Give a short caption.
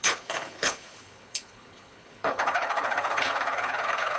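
Small metal scroll-pump parts, the bearing and its housing, clinking and being set down on a hard bench top.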